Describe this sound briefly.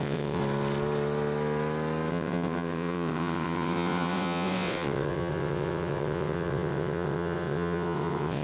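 Honda Super Cub 50's single-cylinder four-stroke engine with a race muffler, heard from on board at racing speed.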